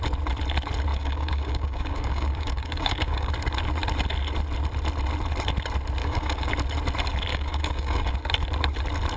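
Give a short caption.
Mountain bike riding over a loose gravel trail, heard on the bike-mounted action camera: a loud, steady low rumble of wind and vibration on the microphone, with frequent clicks and rattles of the bike over stones.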